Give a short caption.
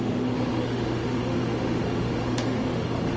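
Steady low machine hum.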